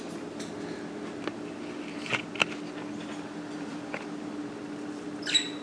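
Budgerigars giving a few short, high chirps, two close together a little over two seconds in and a clearer one near the end, over a steady low hum.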